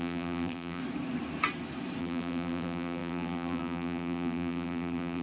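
Two sharp metal clinks of a utensil against the cooking pot, about a half and one and a half seconds in, over a steady low kitchen hum.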